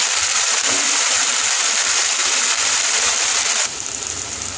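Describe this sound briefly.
Sliced capsicum and sprouted mung beans sizzling steadily in a kadai with a little water.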